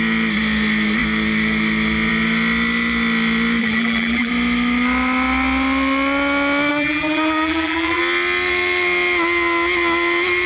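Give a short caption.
Racing motorcycle engine heard from on board, revving hard under throttle.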